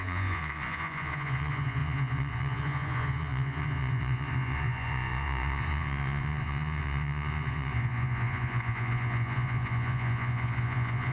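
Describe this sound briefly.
Electric motors and propellers of a MikroKopter QuadroXL quadcopter, heard close up from on board: a steady buzzing hum whose pitch rises and falls as the motors change speed to hold and steer the aircraft.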